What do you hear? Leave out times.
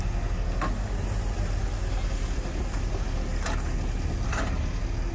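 JCB 140 tracked excavator's diesel engine running steadily under digging load, with tones shifting in pitch as the hydraulics work. A few sharp knocks and clanks come as the bucket scrapes into the soil and stones.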